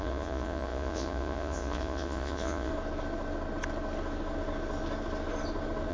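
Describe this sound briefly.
Mercedes-Benz Citaro city bus's rear-mounted engine idling steadily while the bus stands still, with a few faint clicks.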